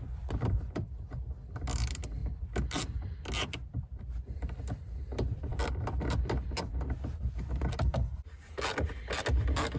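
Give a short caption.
Hand socket ratchet clicking as it turns 10 mm bolts in, in rapid runs of pawl clicks with short pauses between strokes.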